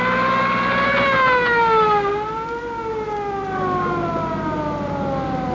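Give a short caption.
Fire engine siren wailing, its pitch rising and falling slowly several times, over a vehicle engine running underneath.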